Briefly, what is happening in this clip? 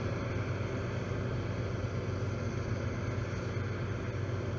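Claas Lexion 670 TT combine harvester and Fendt 939 tractor with a chaser bin running side by side while the combine harvests and unloads grain on the move: a steady, heavy engine drone that fades slowly as the machines pull away.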